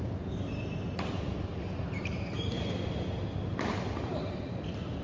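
Badminton rally: rackets striking the shuttlecock, two sharp hits about two and a half seconds apart, each ringing briefly in the hall. Between them come short squeaks of shoes on the court floor, over a steady low hum.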